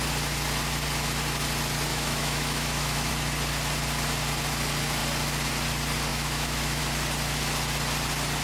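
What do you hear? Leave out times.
Hot-water pressure washer trailer running, with a steady engine hum under a hiss of spray and vacuum recovery from a 30-inch vacuum surface cleaner on concrete.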